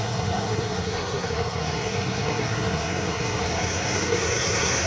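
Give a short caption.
Diesel engines of two heavily loaded trucks pulling hard in low gear as they crawl up a steep, sharp bend, the steady engine sound growing louder as they come closer.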